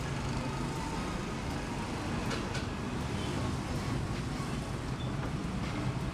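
Steady road traffic noise, with a few faint clicks of cutlery against plates.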